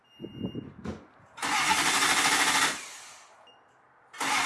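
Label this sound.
car starter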